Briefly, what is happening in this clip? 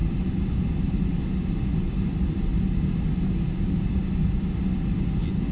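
Steady airliner cabin noise during a night taxi: the jet engines run at low thrust with a steady low hum and rumble.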